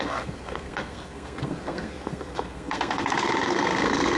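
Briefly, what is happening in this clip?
Hard plastic wheels of a Little Tikes ride-on push car rolling on a concrete sidewalk.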